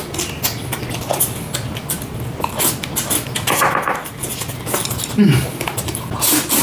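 A man eating noodles with chopsticks: wet chewing and lip-smacking clicks throughout, a couple of short hums of enjoyment, and noisy slurps of a mouthful of noodles near the end.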